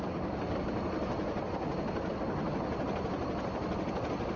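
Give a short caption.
Vale of Rheidol narrow-gauge steam train running, a loud, steady rattle and rumble that starts suddenly.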